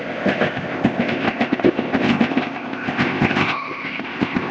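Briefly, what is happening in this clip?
Electric commuter train passing close by, its wheels clattering over the rail joints.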